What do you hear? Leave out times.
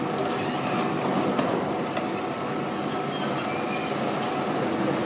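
High-reach demolition excavator breaking up a reinforced-concrete multistorey car park: engine and hydraulics running steadily under a continuous grinding rumble, with scattered cracks and clatters of concrete breaking and debris falling.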